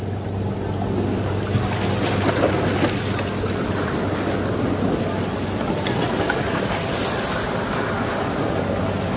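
Small lake waves splashing against shoreline rocks over the steady low drone of a passing motorized outrigger boat's engine; the splashing is strongest in the first half.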